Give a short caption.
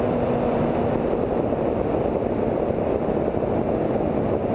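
Sound from the camera on board a Twinstar 2, a twin-motor electric RC plane, in flight.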